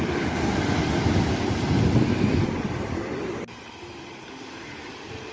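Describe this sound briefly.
Loud, steady rumble of wind on the microphone over waves washing onto a rocky shore.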